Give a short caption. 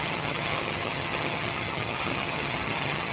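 Steady machinery noise of a snack-food extrusion production line running, with motors, a mixer and conveyors going at once, under a steady low hum.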